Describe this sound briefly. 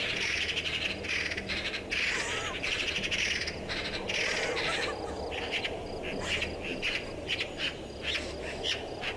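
Birds and insects chirping in repeated short bursts, over a low steady hum.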